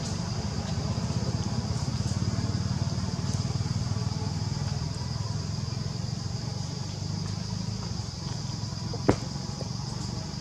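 Steady low rumble of outdoor background noise with a thin, steady high whine above it, and one sharp click about eight and a half seconds in.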